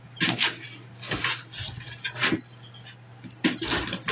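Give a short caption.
Kittens clawing and scrambling at a cardboard box: a run of short scratchy scrapes and knocks on the cardboard.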